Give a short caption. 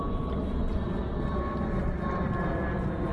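Jet airliner flying low overhead. Its engine rumble grows steadily louder, and a whine in it slowly falls in pitch.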